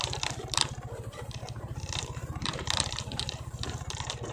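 Motorcycle engine running steadily at low speed, with short bursts of rattling and scraping as the bike goes over the rough, grassy path.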